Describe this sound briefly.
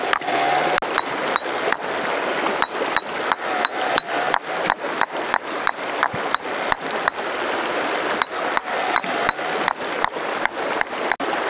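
Stone pestle pounding garlic and greens in a stone mortar.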